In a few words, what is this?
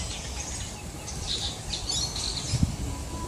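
bird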